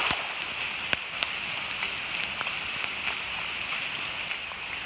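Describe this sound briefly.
Steady rushing of a rain-swollen creek in flood, mixed with falling rain.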